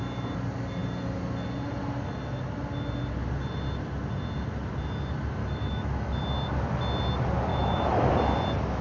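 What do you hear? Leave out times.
Caterpillar hydraulic excavator digging and lifting a bucket of soil.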